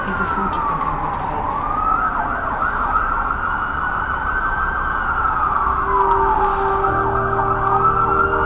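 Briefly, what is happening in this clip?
Emergency siren wailing.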